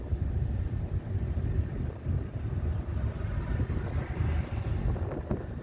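Steady low rumble of road, tyre and engine noise inside a Suzuki car's cabin while cruising on a highway.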